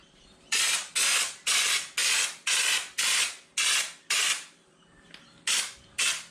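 Bottle-fed undercoating spray gun run off an air compressor, spraying Bully Liner bedliner coating in short trigger pulls. Each pull is a sharp hiss of air and coating lasting a fraction of a second, about two a second: eight pulls, a pause, then three more.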